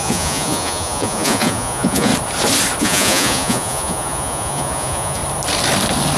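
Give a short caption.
A cardboard box being cut open and unpacked by hand: flaps and cardboard scraping and folding, with plastic packing crinkling and scattered sharp knocks and clicks. A steady high insect drone runs underneath.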